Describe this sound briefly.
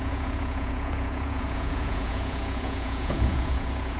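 Diesel dump truck engines running while the trucks tip their beds to unload dirt and rock.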